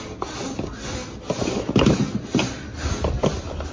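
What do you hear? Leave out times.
Cardboard toy boxes being handled and turned on a table, rubbing and scraping.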